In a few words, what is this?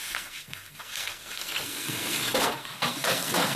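plastic bottle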